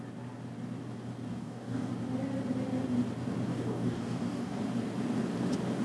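Low, steady background rumble that grows gradually louder, with no clear events in it.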